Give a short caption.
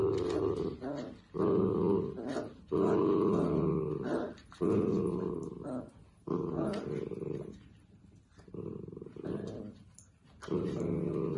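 Dachshunds growling while tugging at a fleece dog bed.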